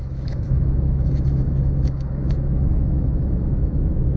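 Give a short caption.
Car engine and road noise heard from inside the cabin while driving at about 65 km/h: a steady low drone.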